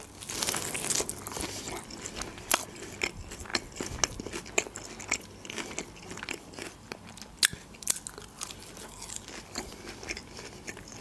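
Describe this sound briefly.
Close-miked biting and chewing of a çiğ köfte wrapped in an iceberg lettuce leaf, the lettuce crunching.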